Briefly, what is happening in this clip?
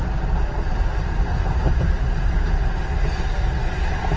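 Steady road noise inside a moving car's cabin at highway speed: a continuous low rumble of tyres and engine with a hiss of wind and passing traffic.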